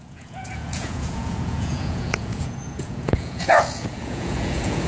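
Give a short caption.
Dog barking.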